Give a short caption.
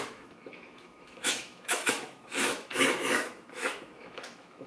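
Loud slurping of rice noodles from a bowl of chicken pho.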